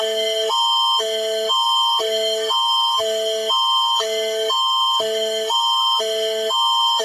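Canadian Alerting Attention Signal, the Alert Ready emergency-alert tone: loud, with a higher chord and a lower chord alternating about every half second for about eight seconds, then cutting off sharply.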